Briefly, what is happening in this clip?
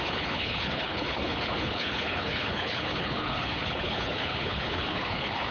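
Moving passenger train heard from an open coach doorway: a steady running noise of the coaches on the rails.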